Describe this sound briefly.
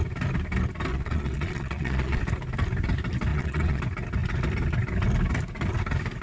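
Small fishing boat's engine running steadily, a continuous low rumble with uneven loudness.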